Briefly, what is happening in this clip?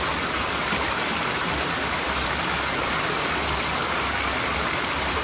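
A small, rocky mountain stream running close by, a steady rush and babble of water over stones.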